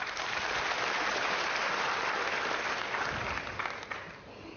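Audience clapping for a potted ball in a snooker match. The applause starts at once, holds steady for about three seconds, then dies away near the end.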